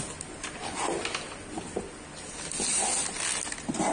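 Clear plastic packaging bags crinkling and plastic jar lids and parts being handled and set down. A sharp click comes at the start, light knocks follow, and a spell of rustling comes about three seconds in.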